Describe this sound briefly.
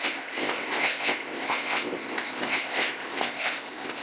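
A train passing close by, its wheels clattering rapidly over rail joints and points, over a steady rumble.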